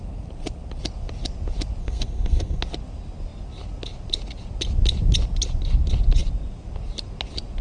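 A knife blade scraping and shaving at a piece of fungus in a string of short, irregular scrapes, busiest in the middle, with clicks from a small crackling wood fire and wind rumble on the microphone.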